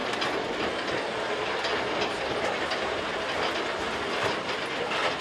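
Reichenbachfall funicular car running along its rails: a steady running noise with occasional clicks from the wheels and track.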